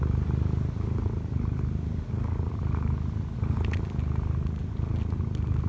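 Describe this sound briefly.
Munchkin cat purring steadily, a continuous low rumble without a break, content as its head is stroked.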